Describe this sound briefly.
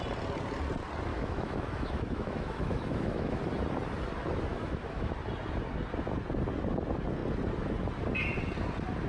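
Steady city traffic noise rising from the streets below, with wind buffeting the microphone.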